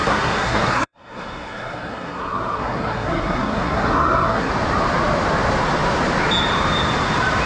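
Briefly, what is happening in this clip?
Indoor water park din: a steady wash of splashing water and crowd noise in a large hall.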